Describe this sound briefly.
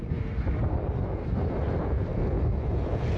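Heavy wind buffeting the microphone while riding along a road on a motorcycle.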